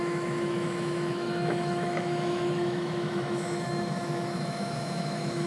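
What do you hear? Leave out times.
Router in a router table running at a steady high whine while a board's edge is fed along the fence past the bit, making an edge-jointing pass.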